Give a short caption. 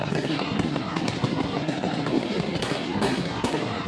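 Fireworks display: a dense, continuous barrage of aerial shells bursting, with many sharp bangs and crackles overlapping.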